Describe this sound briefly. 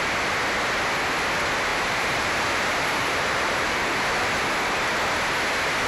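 Steady, loud rushing noise from a small action camera riding on a Mini Talon RC plane in flight: wind rushing over the camera's microphone, mixed with the noise of the electric motor and propeller.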